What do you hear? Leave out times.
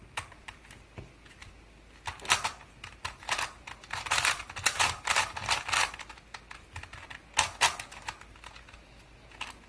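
Crazy 3x3 Plus Mars puzzle cube being turned by hand: its plastic layers click and clack in quick runs of turns, with short pauses between the runs.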